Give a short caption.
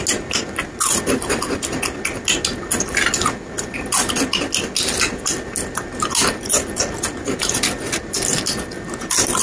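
Close-up chewing of crunchy snacks, potato chips and Taka Tak puffs, crackling in quick runs of crunches.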